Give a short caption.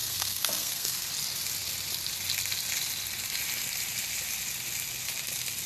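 Baby lamb chops sizzling on a ridged grill pan: a steady hiss of meat and fat frying.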